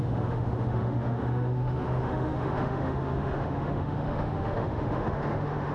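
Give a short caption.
Sport motorcycle engine running at a steady cruise, heard from the bike itself, its note drifting gently up and down with the throttle, with wind noise on the microphone.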